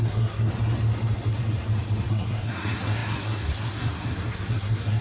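Car cabin noise while driving through heavy rain: a steady low road-and-engine rumble under an even hiss of rain and wet tyres on the road.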